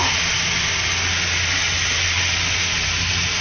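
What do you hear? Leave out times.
Ground tomato paste sizzling in hot oil over browned ginger-garlic paste in a frying pan, stirred with a wooden spatula, with a few sharp knocks.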